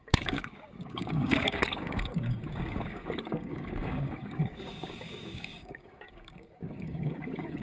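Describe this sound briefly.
Underwater: a scuba diver breathing through a regulator, with surges of exhaled bubbles gurgling past the camera.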